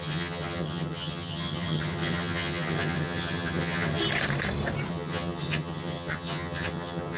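Red slime being squeezed and kneaded between the hands, giving a run of small sticky clicks and crackles.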